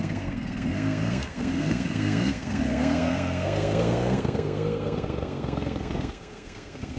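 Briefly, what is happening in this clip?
Enduro dirt bike engines revving hard on a hill climb, the pitch rising and falling again and again as the throttle is worked.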